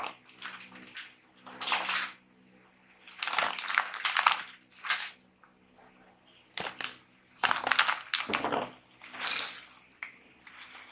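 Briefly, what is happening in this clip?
Plastic snack pack of mixed nuts crinkling in repeated bursts as it is handled and opened.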